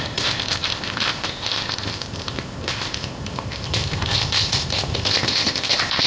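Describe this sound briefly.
Plastic wrapping on a toy capsule ball being picked at and peeled off by hand, crinkling and crackling.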